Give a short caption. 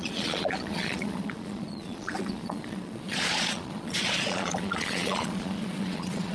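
Kayak paddle strokes through shallow, duckweed-covered marsh water: irregular splashes, sloshing and drips as the blades dip and lift.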